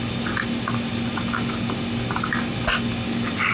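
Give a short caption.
A leather axe sheath being hand-stitched.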